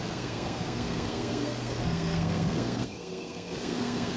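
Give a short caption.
Fine P600 wet-and-dry sandpaper rubbed against a small metal part in three long stretches with short pauses.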